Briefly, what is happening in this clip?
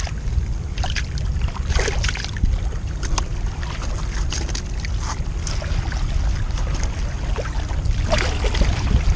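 Wind rumbling on the microphone.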